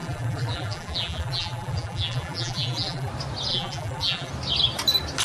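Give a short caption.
Outdoor ambience of small birds chirping in short, repeated calls, over a steady low hum.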